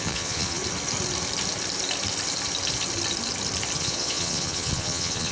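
Hot oil sizzling in a kadai as cumin seeds and chopped green chillies fry: a steady hiss with many small scattered crackles.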